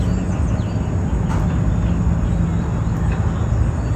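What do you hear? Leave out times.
Open-air ambience: a steady low rumble with faint, scattered chirps of small birds flying overhead.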